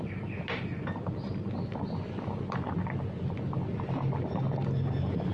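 A coconut-wood spoon stirs pumpkin and sago in a small electric pot of boiling sweet liquid. The spoon knocks and clicks against the pot's metal side, most sharply about half a second in and again about two and a half seconds in, over soft bubbling.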